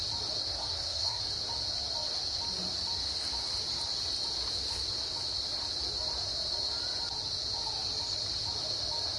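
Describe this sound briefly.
Steady, unbroken high-pitched drone of an insect chorus, with a low rumble underneath and faint, scattered bird calls.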